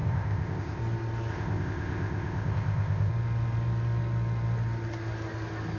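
Outboard motor of a coaching launch running steadily at cruising speed, a constant low hum, dipping slightly near the end.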